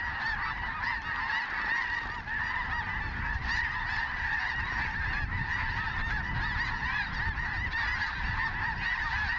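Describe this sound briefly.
A large flock of snow geese calling overhead: a dense, unbroken din of many overlapping high-pitched honks.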